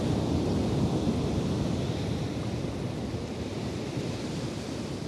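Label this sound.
ocean waves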